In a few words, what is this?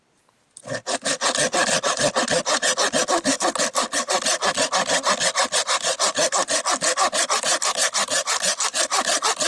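hand saw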